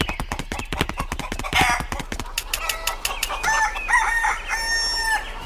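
Chickens clucking and a rooster crowing, with a long held crow starting about three and a half seconds in. A run of quick clicks fills the first half.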